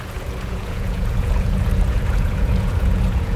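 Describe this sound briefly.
Running water trickling steadily, like a small stream.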